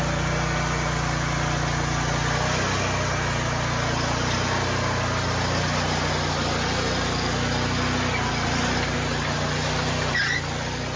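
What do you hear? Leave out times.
Bandit ZT1844 tracked stump grinder's engine running as the machine is driven up onto a trailer.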